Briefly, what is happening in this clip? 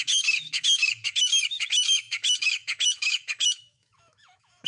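Female grey francolin (desi teetar) calling: a short call.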